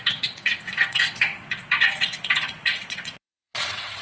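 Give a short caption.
Tilapia frying in hot oil in a wok.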